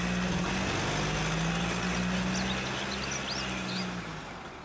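Tanker truck's engine running with road noise, a steady low hum that fades out near the end.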